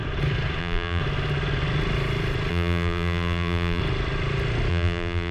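KTM 200 Duke's single-cylinder engine running steadily as the motorcycle rides along a dirt track, heard close up with rough road noise.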